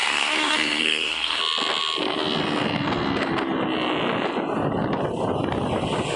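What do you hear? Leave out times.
Motorcycle engine running while riding, with wind rushing over the microphone.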